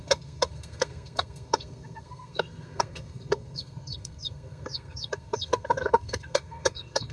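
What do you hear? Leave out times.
A brood of one-day-old Silkie chicks peeping continuously in short, high, downward-sliding peeps, with the mother hen's lower clucks mixed in. A steady low hum runs underneath.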